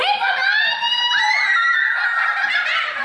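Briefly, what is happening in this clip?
Several girls shrieking and laughing with excitement.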